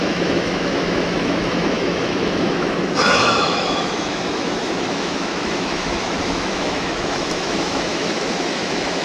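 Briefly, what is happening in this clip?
Steady rush of fast-flowing creek water below a dam.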